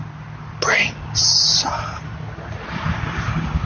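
A man whispering: a brief breathy rise about a second in, then a short, sharp high hiss like a whispered "shh".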